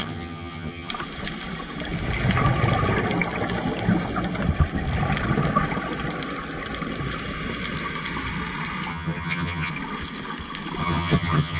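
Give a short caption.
Underwater sound of a scuba diver breathing through a regulator.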